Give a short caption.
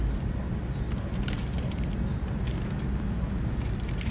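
Window tint film crinkling and crackling as it is handled and unrolled, in two spells of sharp crackles over a steady low rumble.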